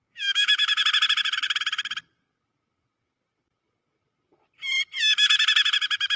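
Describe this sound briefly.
Prenjak (a small prinia-type warbler) giving the harsh, rapid chattering distress call of a trapped bird: a couple of short sharp notes.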